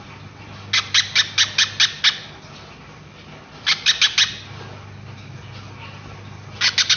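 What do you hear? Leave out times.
Caged little spiderhunter (pijantung pisang) calling in its rapid chattering 'nyerecet' style.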